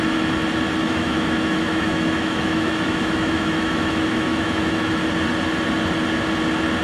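Eberspacher Airtronic 3 diesel air heater running: its blower fan and burner give a steady whirring rush with a constant hum. The rear cover is off, which makes it noisier.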